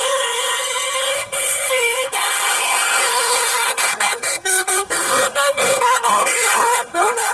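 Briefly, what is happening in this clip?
A bus's Basuri telolet horn playing a tune of clear, stepped notes without a break.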